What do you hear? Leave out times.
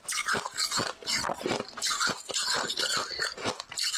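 Freezer frost ice being bitten and chewed, close-miked: a dense, rapid run of crisp crunches, mixed with a metal spoon scraping and scooping the ice.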